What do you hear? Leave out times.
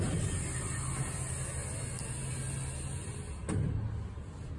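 Elevator car travelling.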